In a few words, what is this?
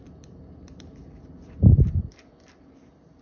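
screwdriver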